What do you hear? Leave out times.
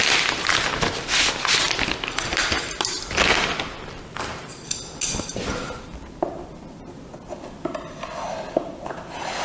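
Clear plastic bag crinkling and rustling as two carbon-fibre wing spars are slid out of it, with a few sharp clicks and taps along the way.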